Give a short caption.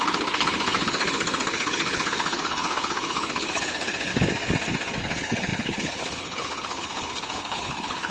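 Massey Ferguson 7250 DI tractor's three-cylinder diesel engine running under load as the tractor tries to pull out of deep mud.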